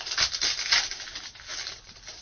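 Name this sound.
card pack wrapper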